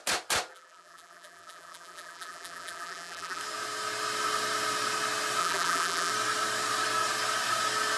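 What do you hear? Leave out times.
Taurus 856 .38 Special revolver fired rapid double action into a blast box.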